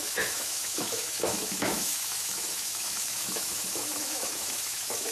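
Battered tilapia fillets deep-frying in oil in an electric skillet: a steady sizzle, with a few sharp clicks in the first two seconds.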